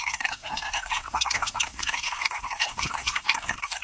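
Audio of a fast-forwarded recording, played back many times faster than normal, heard as a rapid, garbled, chirping chatter with no intelligible words.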